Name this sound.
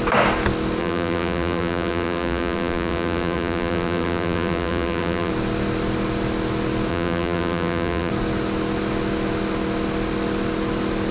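mains hum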